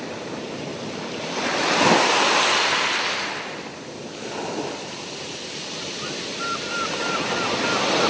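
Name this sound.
ocean waves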